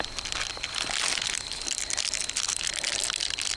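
Crinkling and rustling of plastic ration packaging as it is handled: a clear plastic bag is worked open and a wrapped chocolate bar is pulled out of it, giving a steady stream of irregular crackles.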